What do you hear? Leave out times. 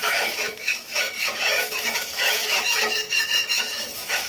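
Steel ladle scraping and clinking round a flat metal porotta griddle (tawa), spreading oil over its surface.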